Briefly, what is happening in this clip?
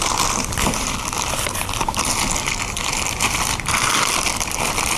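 Clear plastic bag crinkling and rustling as hands fold it around a pack of firework tubes.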